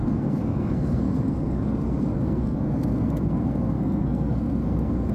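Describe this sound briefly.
Steady cabin noise of a Boeing 737 MAX airliner in cruise, heard from a window seat: a deep, even rush of airflow and jet engines with no changes.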